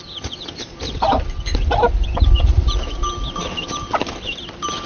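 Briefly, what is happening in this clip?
Farmyard animals: chickens clucking.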